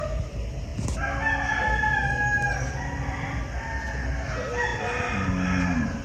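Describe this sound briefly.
Chickens calling, with a rooster crowing: several pitched calls.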